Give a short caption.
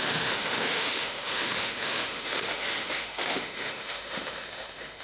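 Thin plastic bag crinkling and rustling in the hands as Oreo cookie wafers are tipped into it and the bag is twisted closed.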